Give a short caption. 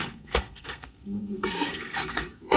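A knife cutting a crisp, pan-toasted flatbread into triangles on a bamboo chopping board: irregular crunching cracks and sharp knocks of the blade on the wood, a few of them much louder than the rest.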